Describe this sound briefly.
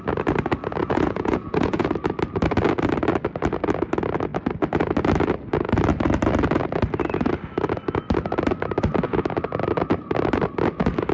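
Fireworks: many aerial shells launching and bursting in rapid succession, the bangs packed so close together that they run into one continuous barrage with crackle.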